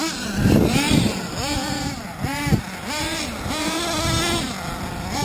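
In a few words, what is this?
nitro RC engine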